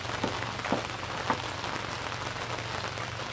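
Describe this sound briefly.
Steady rain falling on the river and the boat.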